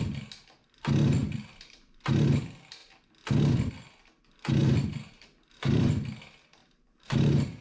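A 49cc two-stroke mini bike engine being pull-started again and again: seven pulls a little over a second apart, each a short burst that dies away without the engine catching.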